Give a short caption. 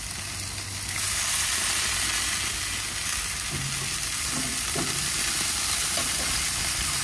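Food sizzling in a cooking pan or on a grill.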